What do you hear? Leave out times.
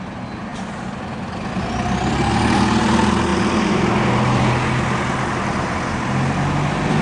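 Diesel bus engines pulling away and passing close by, heard in three separate takes. Each swells to a peak, the first with the engine note rising as it accelerates, and each ends with an abrupt cut. The buses are Arriva Optare Solo single-deckers and an Alexander Dennis Enviro400 double-decker.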